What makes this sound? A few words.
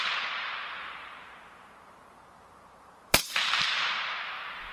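rifle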